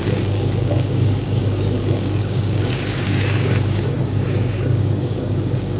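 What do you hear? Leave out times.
Steady low machine hum, with two short bursts of hiss.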